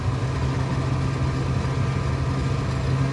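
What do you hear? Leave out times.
Snowmobile engine running at a steady pitch and revved up and back down many times, in quick blips.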